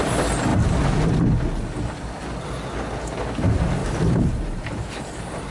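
Steady low rumble inside a car cabin, with soft muffled thumps coming in pairs about every three seconds.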